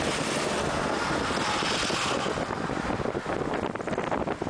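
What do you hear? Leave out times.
Steady road and wind noise heard from inside a moving car.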